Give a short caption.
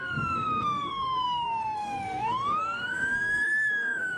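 E-One fire apparatus passing with emergency sirens: slow rising-and-falling wails.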